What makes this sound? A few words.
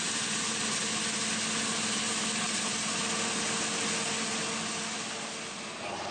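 combine harvester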